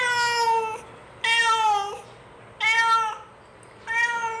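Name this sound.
cat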